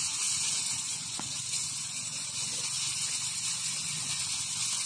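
Melted tree sap (tugop, breadfruit and jackfruit latex) cooking into bird lime in a small pot over a wood fire, with a steady sizzling hiss as it is stirred with a stick. Two sharp crackles sound, one about a second in and one near the end.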